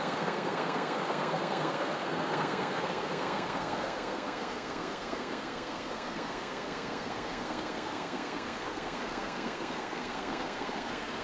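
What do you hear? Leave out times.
Water of a shallow rocky stream rushing steadily over stones.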